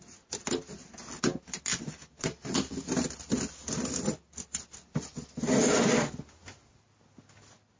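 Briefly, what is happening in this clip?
Metal popcorn tin and its lid clattering and scraping as the lid is worked back on to snuff the still-smoldering char cloth inside.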